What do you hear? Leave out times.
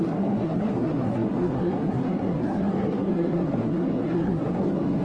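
Steady cabin roar of a Boeing 737-800 climbing.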